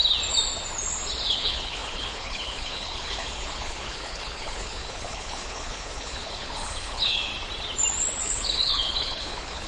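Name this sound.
birds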